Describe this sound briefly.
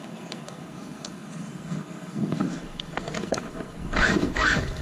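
Redcat Landslide XTE electric RC monster truck's brushless motor whining, rising in pitch as it accelerates in bursts, with several sharp knocks from the truck hitting the ground.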